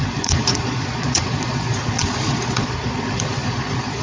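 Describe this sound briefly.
Sharp, irregular metallic clicks and a few brief scrapes from hand work on an alternator rotor's broken field-coil wire, with metal claw-pole parts and a small tool knocking together as the wire is handled.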